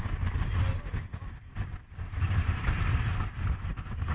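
Wind buffeting the microphone on an open boat at sea, an uneven gusting rumble with a hiss of water and spray over it.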